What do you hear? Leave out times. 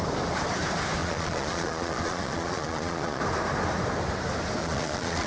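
Outdoor wind rushing and buffeting the microphone, a steady rough roar with no engine or horn tones.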